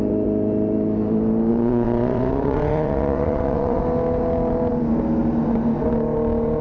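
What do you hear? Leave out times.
Kawasaki Z900's inline-four engine pulling hard.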